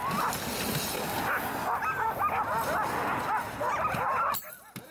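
A team of harnessed husky sled dogs yipping, yelping and howling excitedly all together, many voices overlapping. The noise drops away suddenly near the end.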